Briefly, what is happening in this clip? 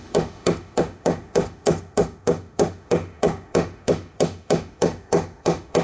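Claw hammer tapping a wall anchor into a drilled hole in a brick wall.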